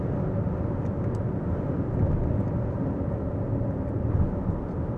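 Steady low rumble of tyre and wind noise inside the cabin of a Lexus RZ 450e electric SUV cruising on the motorway, with no engine note.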